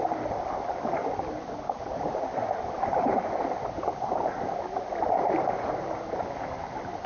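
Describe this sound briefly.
Kayak paddling: the paddle blades dipping and splashing and water sloshing along the hull in an uneven wash.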